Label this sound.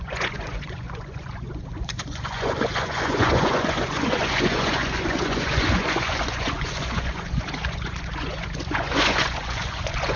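wading water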